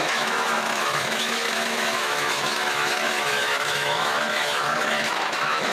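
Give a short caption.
Woodworking planing machines running.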